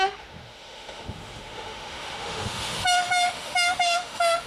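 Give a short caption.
Siemens Desiro electric multiple unit sounding its horn as it approaches.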